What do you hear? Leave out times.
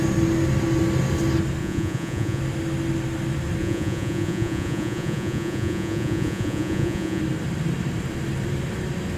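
Boeing 787 jet engines heard from inside the cabin as the airliner lines up and starts its takeoff roll.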